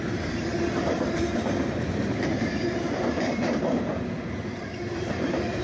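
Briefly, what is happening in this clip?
Freight cars of a CSX train rolling steadily past, their wheels clacking irregularly over the rail joints above a constant rumble with a steady whining tone underneath.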